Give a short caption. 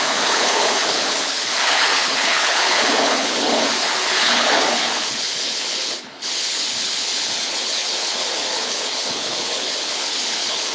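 Compressed-air paint sprayer spraying paint.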